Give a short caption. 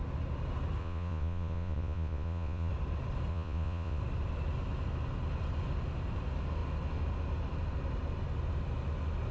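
Steady, even drone inside a Volvo semi-truck's cab while it cruises: the diesel engine's low hum mixed with road noise, unchanging throughout.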